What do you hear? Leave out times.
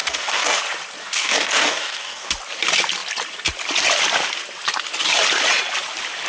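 A shovel scooping and scraping wet mud in a shallow ditch of running muddy water, with splashes and a few dull knocks.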